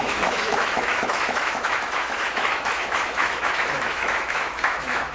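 Audience applauding: many hands clapping in a dense, steady patter, easing slightly near the end as the applause dies down.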